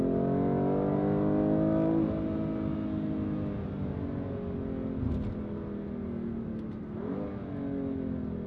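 BMW M2 Competition's 3.0-litre twin-turbo straight-six revving up under acceleration for about two and a half seconds. Its pitch and level then drop and it runs on at lower revs. Near the end the revs jump briefly and fall away again.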